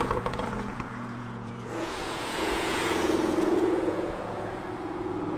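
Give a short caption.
Cars accelerating away one after another.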